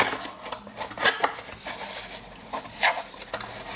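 Cardboard packaging box being handled and its flap folded open: a series of short papery scrapes, rubs and light taps.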